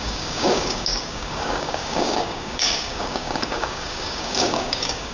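A hairbrush drawn through long hair and hands gathering it into a ponytail: a few faint, brief brushing rustles over steady background hiss.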